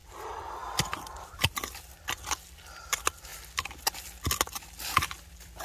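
Irregular sharp knocks and clacks of hard objects striking, about a dozen spread over a few seconds, with a brief rustle near the start: tools and stones being worked or handled during hand digging in stony clay.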